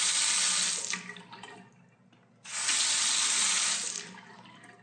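Bathroom sink faucet running, its stream splashing into the porcelain basin by the drain, in two spurts: the first stops a second or so in, the second starts about two and a half seconds in and runs about a second and a half before shutting off.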